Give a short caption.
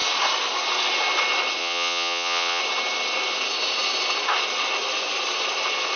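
Canister vacuum cleaner running steadily, a constant rushing noise with a faint steady high tone.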